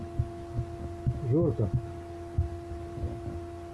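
A man's short laugh about one and a half seconds in, over a steady hum, with a few faint low knocks.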